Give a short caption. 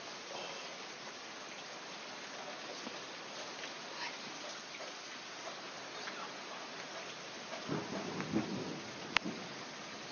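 Heavy rain falling in a steady hiss.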